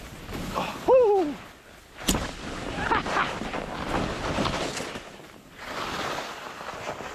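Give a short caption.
Skis sliding and scraping over chopped-up snow on a steep glade run, a rushing noise that swells and fades with each turn, mixed with wind on the microphone.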